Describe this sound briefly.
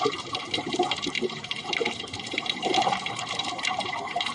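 A scuba diver breathing through a regulator underwater.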